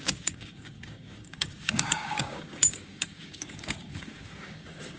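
Heavy steel tire-chain links clinking and rattling against each other as gloved hands work them around a tractor tire, in a series of irregular sharp clicks.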